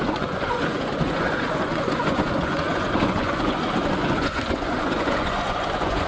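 Sur Ron X electric dirt bike climbing a loose rocky trail: a steady motor whine mixed with the crunch and rattle of the tyres and bike over the stones.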